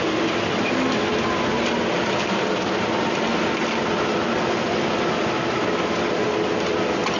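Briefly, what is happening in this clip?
Steady background hiss and hum, with a few faint scattered clicks and taps from gloved hands pressing and smoothing wet fiberglass cloth onto plywood.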